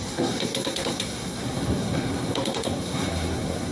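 Elevator machinery clicking in two quick rattling runs of four or five sharp clicks each, about two seconds apart, as the hydraulic elevator answers a hall call.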